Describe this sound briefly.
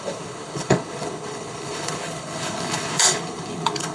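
A wooden room door being unlocked and opened: a few sharp clicks and knocks from the lock, handle and latch.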